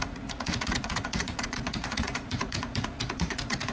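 Rapid keyboard typing: many sharp key clicks, several a second, at an uneven pace.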